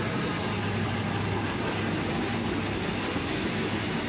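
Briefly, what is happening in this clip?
Freight train of cement tank wagons passing close by at speed.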